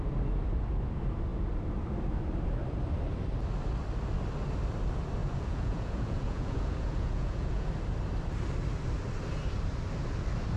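Wind buffeting an action camera's microphone: a steady rushing noise with an uneven low rumble, heard while walking down a forest path.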